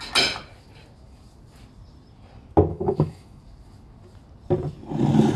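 Glass jars, a lid and a glass clinking and knocking against each other and a wooden countertop as they are handled. The sound comes in three bunches of short knocks, the longest and loudest near the end.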